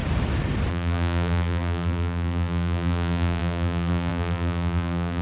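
Steady wash of small waves on the shore, with a low rumble of wind buffeting the microphone.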